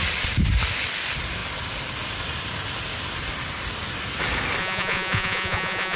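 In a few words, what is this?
frying pan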